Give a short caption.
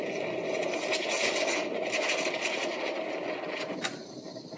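Espresso machine steam wand frothing milk in a stainless pitcher.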